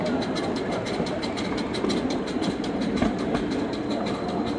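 Coal-fired miniature steam train running along its track, heard from one of its passenger cars: a steady rumble with a fast, even clatter.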